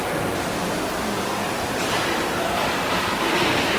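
Steady background noise of a large factory hall.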